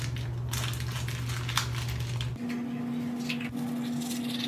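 Teeth being brushed with a manual toothbrush: irregular scrubbing strokes of the bristles, over a steady low hum that jumps to a higher pitch about two and a half seconds in.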